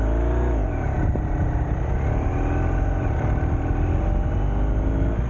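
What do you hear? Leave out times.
Steady low rumble of wind and road noise while riding a highway.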